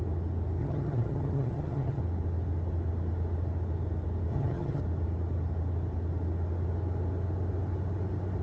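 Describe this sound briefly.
Cabin noise of a turboprop airliner in flight: a loud, steady, low propeller drone over engine rumble.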